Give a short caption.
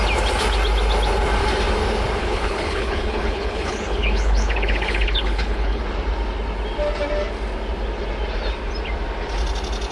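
Electric locomotive and passenger coaches passing at speed.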